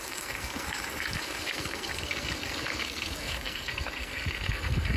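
Thin-cut onion rings frying in a pot of hot grease: a steady crackling sizzle of bubbling oil, with a low thump near the end.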